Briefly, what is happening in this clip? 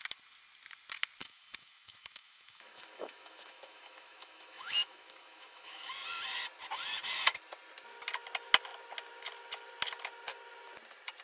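Scattered light clicks and knocks of PVC pipe and fittings being handled, cemented and pushed together.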